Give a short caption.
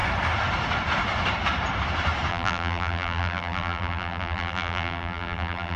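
Passenger train's coaches rolling away along the track, a steady rumble and clatter of wheels on rails that slowly fades as the train recedes.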